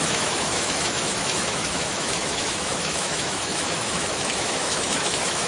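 Steady rain: an even, soft hiss with faint fine pattering, unchanging throughout.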